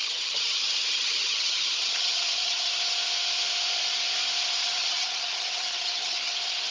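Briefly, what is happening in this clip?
A steady, even hiss of outdoor ambience.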